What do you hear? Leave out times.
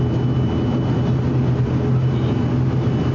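ATR 42-600 turboprop engine and six-bladed propeller running at taxi power, heard inside the cabin: a steady, loud low drone with a faint high whine that comes and goes.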